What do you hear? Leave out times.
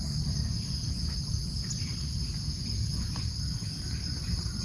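Steady, high-pitched chorus of insects, such as crickets, in forest.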